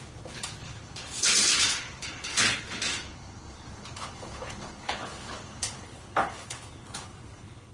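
About half a dozen short scrapes and knocks of objects being handled, the longest and loudest about one and a half seconds in.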